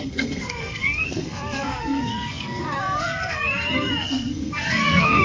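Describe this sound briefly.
A litter of newborn bully puppies squeaking and whining, many thin high calls overlapping and gliding up and down.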